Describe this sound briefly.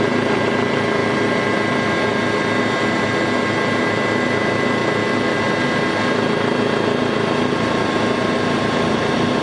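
Steady drone of an aircraft's engine heard from on board, with a few high whining tones held constant over it.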